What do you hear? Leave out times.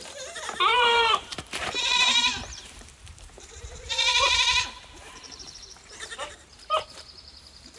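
Goats bleating, about five separate wavering calls spread out, with quieter pauses between them.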